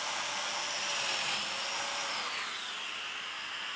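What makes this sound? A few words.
domino joiner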